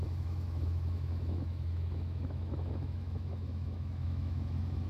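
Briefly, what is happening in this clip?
1955 Chevrolet 210's engine idling steadily, a constant low hum.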